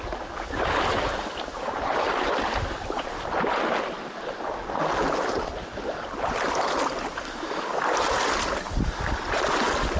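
Wading steps through shallow marsh water: a swish and slosh with each stride, about one every second or so, with a low wind rumble on the microphone at times.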